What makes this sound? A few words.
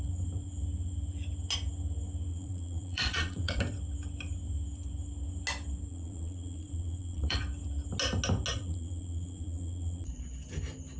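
spoon on dish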